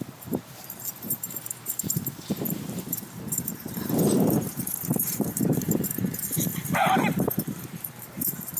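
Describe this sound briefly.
Dogs playing in dry grass.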